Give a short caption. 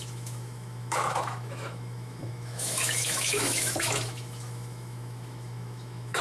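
Kitchen faucet running in four spells, turned on and off, as coffee maker parts are rinsed under it, with a few sharp knocks of plastic parts against the sink in between. A steady low hum underlies it all.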